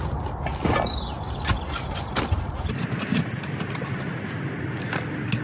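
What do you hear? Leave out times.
Compost being dug and rummaged out of a wooden compost bin: steady rustling and scraping with scattered small knocks and one sharper knock, while small birds chirp.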